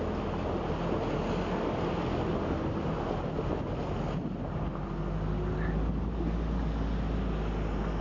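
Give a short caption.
Austin Champ's engine running under way over rough ground, its note rising and falling with the throttle, with wind buffeting the microphone.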